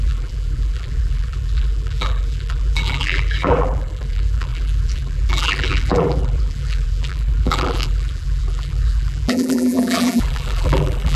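A metal spoon scraping and clinking against a clay bowl while it mixes raw chicken pieces with ground spices for a marinade, in irregular strokes over a steady low hum.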